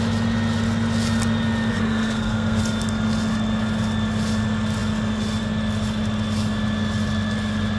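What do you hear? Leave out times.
John Deere 8640's six-cylinder turbocharged diesel engine running steadily under heavy draft load, pulling a seven-bottom moldboard plow. The drone holds one constant low pitch throughout.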